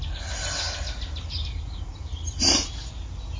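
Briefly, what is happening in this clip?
Plastic containers and bags being handled in a cardboard box.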